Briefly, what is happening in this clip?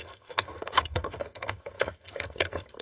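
A hand swishing a cut rock slab around in a bucket of water, with quick splashing and sloshing.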